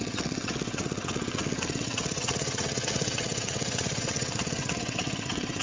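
Kinetic Honda scooter's small two-stroke engine running steadily after a cold start, with a slight misfire ("missing").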